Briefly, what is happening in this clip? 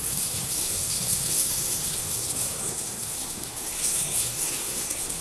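Batter sizzling softly in a hot, oiled appe pan as spoonfuls are dropped into its cups, over a steady low hum.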